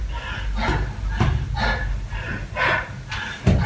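A man breathing hard and fast, a noisy breath about every half second: out of breath in the middle of a hard workout. A dull thump near the end.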